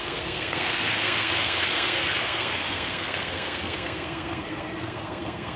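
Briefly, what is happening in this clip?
Gai tod, marinated chicken pieces, deep-frying in a large wok of hot oil.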